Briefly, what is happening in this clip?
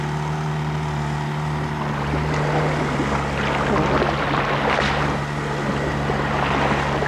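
Outboard motors of Zodiac inflatable boats running steadily at sea, a constant low drone.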